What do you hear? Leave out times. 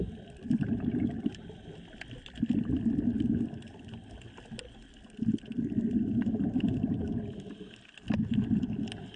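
Scuba diver's exhaled bubbles from the regulator, heard underwater as low bubbling and gurgling.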